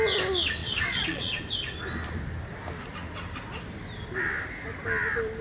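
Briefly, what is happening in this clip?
Crows cawing, a few harsh caws spread out.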